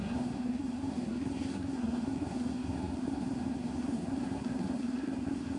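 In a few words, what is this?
bulldozer engine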